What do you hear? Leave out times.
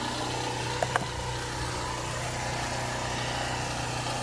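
KingCraft portable gasoline generator's engine running steadily, freshly started with the choke now off. A few light clicks are heard over it.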